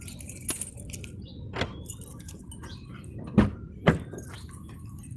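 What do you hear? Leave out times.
Keys jangling with scattered light clicks.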